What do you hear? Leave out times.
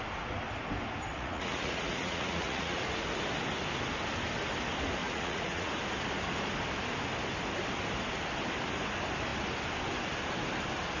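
Steady rush of a waterfall and a rocky mountain stream, a dense even roar of splashing water.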